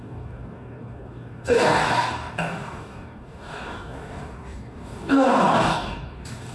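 A man's loud, forceful exhalations of effort while straining through heavy lower-body lifts, two big breaths about three and a half seconds apart with a smaller one between them, over a faint steady hum.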